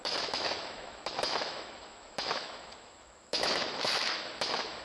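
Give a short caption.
Aerial fireworks display: shells bursting with sharp bangs one after another, each trailing away in echo.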